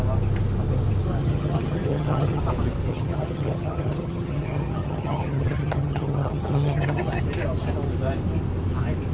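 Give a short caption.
Cummins diesel engine of a Volvo Olympian double-decker bus running with a steady low drone, heard from the upper deck.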